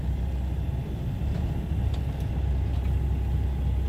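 Semi truck's diesel engine running steadily at low revs under load, heard from inside the cab as the truck pulls forward out of packed snow.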